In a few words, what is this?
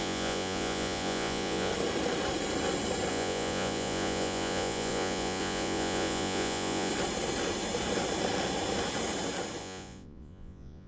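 electric mixer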